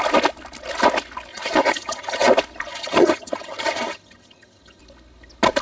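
Rhythmic splashing of water made by dipping a cone-shaped moose-calling horn into a marsh pool, imitating a moose walking in the water: about one splash every two-thirds of a second for about four seconds, then a pause, and the splashing starts again near the end.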